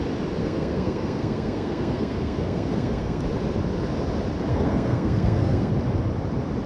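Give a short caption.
Ocean surf churning and washing over lava rocks, with wind buffeting the microphone.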